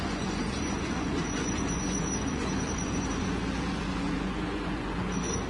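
Heavy truck diesel engine running steadily at idle: an even low rumble with a constant hum that does not change.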